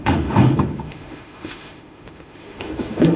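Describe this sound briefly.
Irregular knocks, clicks and scraping from a washing machine's parts and panels being handled.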